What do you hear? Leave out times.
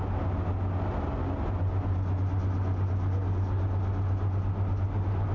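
Chevy Astro van cruising at highway speed, heard from the bare rear cargo area: steady road and driveline noise with a strong low drone that drops out briefly a few times. The owner blames the drone on a failing rear differential that has shed metal shards into its oil.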